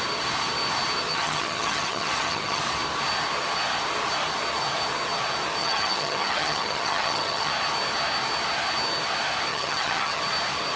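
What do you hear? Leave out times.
Handheld hair dryer running steadily: a rush of blown air with a steady high-pitched whine.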